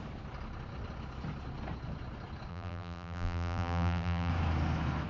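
Ashok Leyland lorry's diesel engine running, then revving up harder about three seconds in as the heavily loaded truck is worked around the hairpin bend.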